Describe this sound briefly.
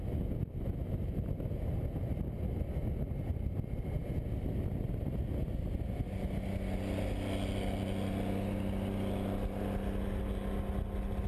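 Vehicle engine droning steadily under wind and tyre noise at highway speed.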